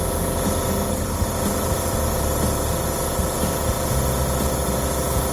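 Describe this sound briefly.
Badger airbrush compressor running steadily with a pulsing hum, under the hiss of a dual-action airbrush spraying paint.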